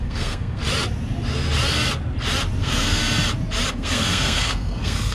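Cordless drill boring a hole into a bumper nudge-guard panel, run in about eight short bursts, each start and stop giving a rise and fall in the motor's pitch.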